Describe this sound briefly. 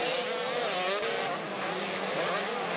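Several motocross bikes racing on a dirt track, their engines revving up and down with overlapping pitches that rise and fall as the throttles open and close.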